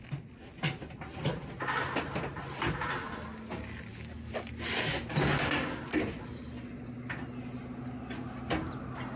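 Sheet-metal blower housing with its ECM motor mounted being handled and fitted into a rooftop package unit: irregular knocks and clanks of metal on metal, loudest around the middle, over a steady low hum.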